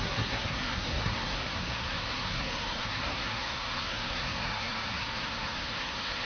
aubignan, rain and thunderstorm
After a hot summer week an evening thunderstorm with heavy rain. The sound of the clashing rain and thunder echoing in the valley. Recording 01 of two
topographic field recordings - international ambiences and scapes
29 August 2011, 17:40